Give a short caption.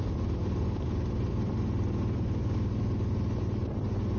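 Yamaha XT1200Z Super Ténéré's parallel-twin engine running steadily while riding in heavy rain, under a loud hiss of rain and wet-road spray.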